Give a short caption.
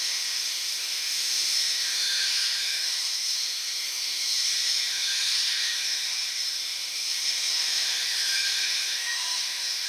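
A few knocks and clicks.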